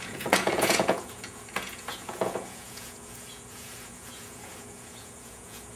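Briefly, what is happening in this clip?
Light clinks and knocks of small parts and containers being handled.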